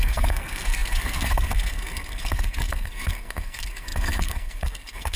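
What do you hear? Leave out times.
Mountain bike descending a rough dirt trail: the bike rattles and knocks irregularly over the bumps, with a constant low rumble of tyres and wind.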